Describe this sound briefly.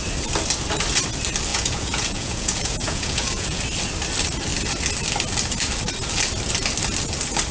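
Beaten egg sizzling in an oiled frying pan as it is stirred and broken up into scrambled pieces, a steady frying hiss with many small sharp crackles.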